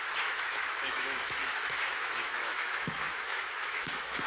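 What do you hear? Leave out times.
Audience applauding steadily, a dense patter of many hands with sharp individual claps standing out.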